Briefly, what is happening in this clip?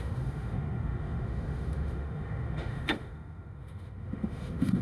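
Tesla Supercharger connector being handled and pushed into a Model S charge port.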